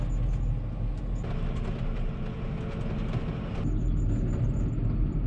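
John Deere 7220 tractor's diesel engine running as it drives, heard from the cab. The engine sound steps up twice, about one and a half seconds in and again near four seconds, then cuts off abruptly shortly before the end.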